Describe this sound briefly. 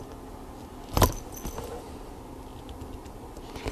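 Small clicks and light knocks from handling a fuel hose, primer bulb and pliers on a workbench.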